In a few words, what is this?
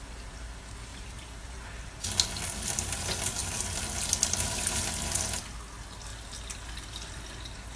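water tap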